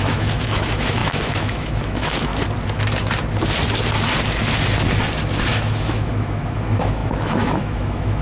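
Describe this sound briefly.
Smartwatch packaging handled by hand.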